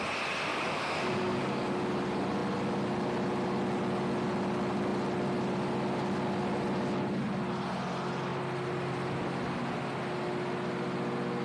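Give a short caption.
SDMO diesel generator set just after starting.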